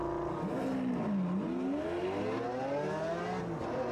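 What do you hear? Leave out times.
Audi RS3 Sportback's 2.5-litre turbocharged five-cylinder with an Audi Sport exhaust accelerating hard, its pitch rising through an upshift.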